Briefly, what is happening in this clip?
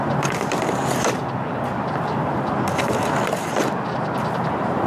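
Composite hockey stick (Bauer X:60) blade clacking against pucks and the hard shooting surface: quick taps while handling the puck and sharp slaps as shots are fired, many of them at irregular intervals.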